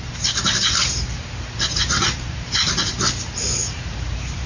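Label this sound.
fountain pen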